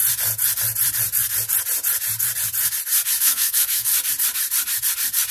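Fret-crowning block covered in abrasive paper, rubbed rapidly back and forth over a guitar's steel frets: a dry, even rasping at about six strokes a second as the frets are crowned and polished.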